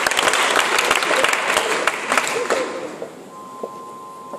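Audience applause dying away over about three seconds. A faint steady tone comes in near the end.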